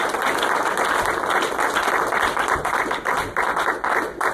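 Audience applauding, dense at first and thinning to a few scattered claps near the end.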